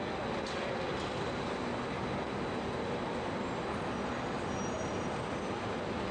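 Steady city street traffic noise, with an electric trolleybus turning through the intersection.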